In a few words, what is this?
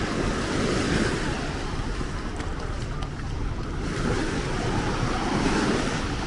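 waves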